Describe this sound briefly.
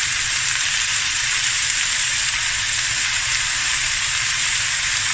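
Chicken pieces frying in their own rendered fat in a metal pan, with no oil added: a steady sizzle.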